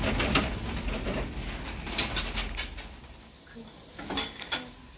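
A quick run of about five sharp clicks about two seconds in, followed by a couple of faint knocks.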